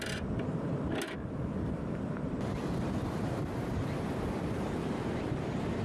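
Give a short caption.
Plastic toy garage door mechanism clicking.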